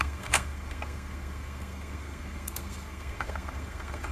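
A few scattered computer keyboard keystrokes, single clicks with gaps between them, over a steady low electrical hum.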